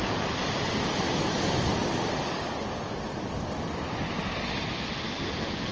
Spiagga di Zoagli
high tide driving waves onto the beach taking the black pebbles back to the sea.
LIG, Italia, European Union